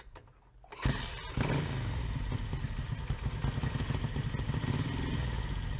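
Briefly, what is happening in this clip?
Ducati 900SS bevel's air-cooled 90-degree V-twin started up: a few clicks and knocks.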